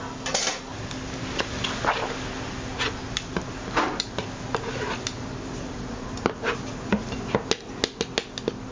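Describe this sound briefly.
Metal knife and scraper clicking and scraping against a plastic cutting board as fish-cake paste is spread and rolled.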